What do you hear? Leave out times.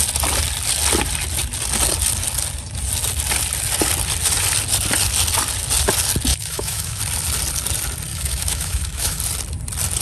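Disposable plastic gloves crinkling and raw pork intestines squishing in chili sauce as hands knead them in a stainless steel bowl: a continuous run of small crackles and wet squelches.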